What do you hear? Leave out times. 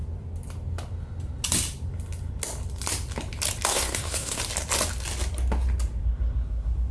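Hands unwrapping a small skincare product's packaging.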